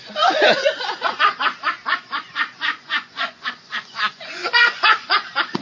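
A person laughing hard in a long unbroken run of quick 'ha-ha' bursts, about five a second, loudest near the start and again about five seconds in.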